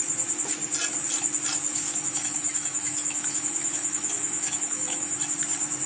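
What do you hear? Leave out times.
A steady low hum with a faint high whine, and a few light clicks of a steel spoon against a steel pan as orange food colour is stirred into warm sugar syrup.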